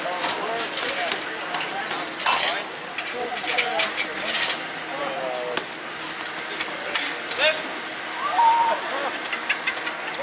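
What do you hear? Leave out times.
Voices talking, with frequent short sharp clicks and knocks throughout.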